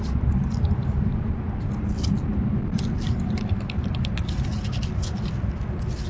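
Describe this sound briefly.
Squirrel right at the microphone, scratching and nibbling in quick, light patters over a steady low rumble.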